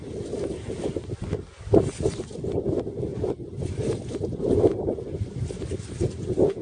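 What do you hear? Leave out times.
Wind buffeting the microphone: a steady, gusting low rumble.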